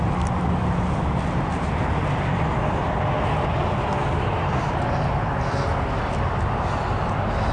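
Steady outdoor background noise with a low, even hum underneath and no distinct events.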